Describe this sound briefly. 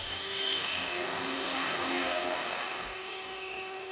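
Radio-controlled model helicopter in flight: a continuous whine of motor and rotor whose pitch shifts as it manoeuvres, swelling and fading several times as it sweeps past.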